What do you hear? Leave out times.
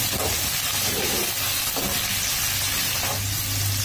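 Sliced onions and vegetables frying in hot oil in a nonstick pan, sizzling steadily while a spatula stirs and scrapes through them.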